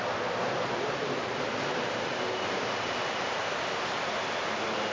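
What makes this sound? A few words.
hand clap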